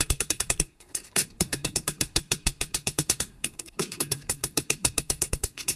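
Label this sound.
hammer on anvil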